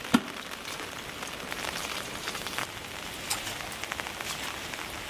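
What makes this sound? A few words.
rain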